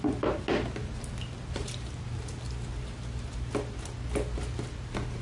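CLR rust remover poured from a plastic jug into a plastic tub of soaking metal parts: a few sharp splashes and taps in the first second, then scattered drips and small clicks over a low steady hum.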